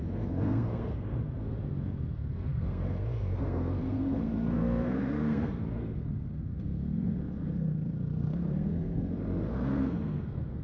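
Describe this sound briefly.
Off-road motorcycle engine heard close up from the bike while riding, the revs climbing and dropping over and over as the throttle is opened and closed.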